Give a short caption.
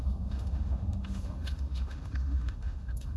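Chewing and crunching of hard-shelled candied grapes, a scatter of short crackly clicks, over a steady low rumble.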